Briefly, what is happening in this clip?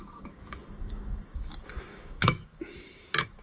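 Pliers clicking and scraping against a steel split pin in an outboard's propeller-shaft castle nut, as the pin's legs are bent straight and the pin is gripped to be pulled out. Many small irregular metallic clicks.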